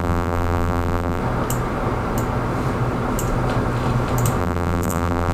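Computer mouse clicking about seven times, sharp and light, some clicks in quick pairs, over a faint steady low hum.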